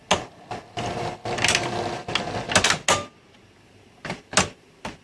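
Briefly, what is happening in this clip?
National NV-G20 VHS deck mechanism working through a cassette: a string of irregular clicks and short whirring bursts from its motor, gears and tape guides as it moves the tape into place.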